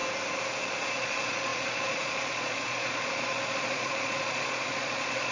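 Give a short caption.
Centre lathe running steadily while turning a metal bar, a loud even machine hum with steady whining tones over a hiss.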